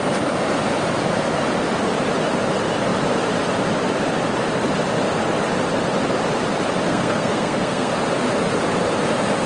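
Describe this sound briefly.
Floodwater rushing steadily across a road: a loud, constant noise of fast-moving water.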